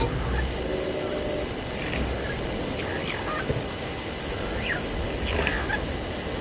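Bird calls: one loud, harsh call just after the start, then several fainter, short calls with quick pitch sweeps.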